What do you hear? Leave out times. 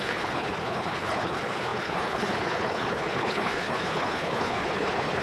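Small sea waves breaking and washing up over wet sand right at the waterline.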